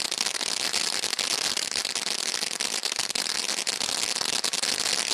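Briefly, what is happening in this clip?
Brothers Pyrotechnics 'Goddess of Companionship' display fountain burning with a steady, loud hiss of spraying sparks.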